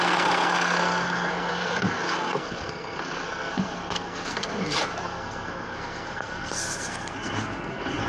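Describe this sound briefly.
2017 Isuzu D-Max's 3.0-litre four-cylinder turbo-diesel idling steadily with the bonnet open.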